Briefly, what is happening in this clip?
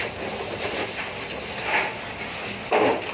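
A few soft knocks and clatter of objects being handled.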